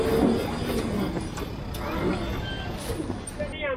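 Low vehicle rumble that slowly fades, with a brief voice-like snatch near the end.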